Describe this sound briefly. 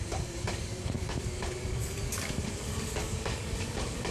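Tobu Ryomo limited express electric train pulling away from a station stop and running past. Its wheels click over the rail joints, the clicks coming faster as it gathers speed, over a low rumble and a faint rising motor whine.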